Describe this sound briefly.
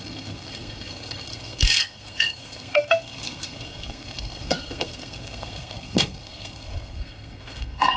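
A metal utensil clinking and scraping against a cooking pan at irregular moments, a few strikes ringing briefly, over a faint steady hiss, as the finished small-fish curry is stirred and taken off the stove.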